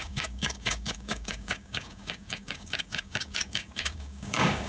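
Kitchen knife chopping a cucumber into small dice on a plastic cutting board: quick, even taps of the blade on the board, about four or five a second, with a louder brief noise near the end.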